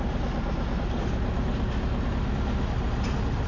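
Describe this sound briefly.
Concrete pump truck's diesel engine and pump running steadily at a constant loud level.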